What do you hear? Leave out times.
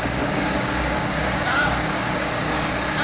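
Portable gasoline-engine water pumps running steadily at a constant pitch, pumping water out of a sunken shrimp boat's hull, with faint voices in the background.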